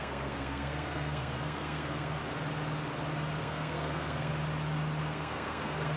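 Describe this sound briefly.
Steyr 9094 tractor's 94 hp diesel engine running steadily under heavy load while driving a Trioliet feed mixer wagon filled with close to 7 tonnes of mostly grass. The engine note sags and picks up again a few times as the mixer draws on it.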